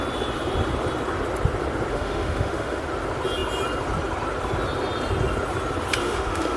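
Steady background rumble and hiss with a few light clicks and taps of laptop parts being handled and fitted during reassembly.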